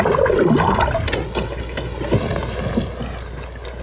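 Water and wet mud sloshing and gurgling as hands work in a muddy river bank, with a few light knocks.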